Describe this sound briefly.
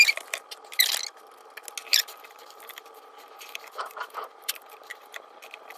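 Photo cards and polaroids being laid out by hand on a table: small taps and slides of card on the surface, with a few sharper clicks of card, over a faint steady hum.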